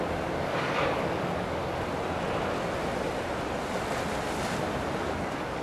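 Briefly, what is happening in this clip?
Steady rush of wind and water.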